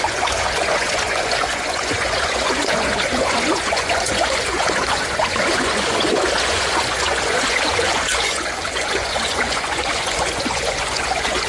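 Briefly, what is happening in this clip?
Shallow river running and trickling over rocks, with small splashes from hands moving through the water.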